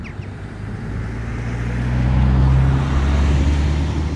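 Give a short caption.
A road vehicle passes by.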